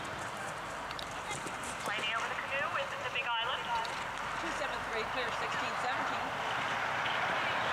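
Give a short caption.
A horse going through a water jump.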